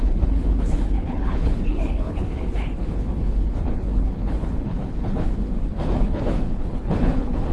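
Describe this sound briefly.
Running sound of a Meitetsu 4000 series electric multiple unit under way.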